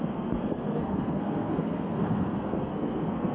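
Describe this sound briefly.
Whitewater rapids rushing and churning around a kayak, heard close up as a steady, loud wash of water.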